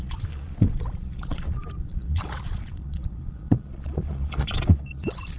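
A hooked javelin grunter splashing at the surface beside a fishing kayak during the fight, with a few sharp knocks against the kayak and a steady low rumble underneath.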